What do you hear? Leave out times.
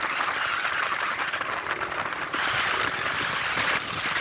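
Steady running noise of a vehicle travelling along a road: engine, tyres and rushing air blend into an even hiss.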